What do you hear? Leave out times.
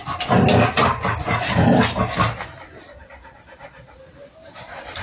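Cane Corso dog panting.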